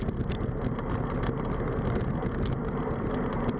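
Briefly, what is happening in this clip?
Wind buffeting and road rumble on a handlebar-mounted camera's microphone during a bicycle ride, with frequent clicks and rattles from the bike and mount.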